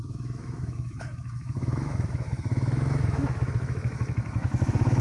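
Small motorcycle engine running at low speed, getting louder from about two seconds in, with some clattering.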